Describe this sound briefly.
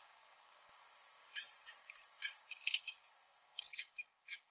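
Small rodent squeaking: rapid high-pitched squeaks in five short bursts.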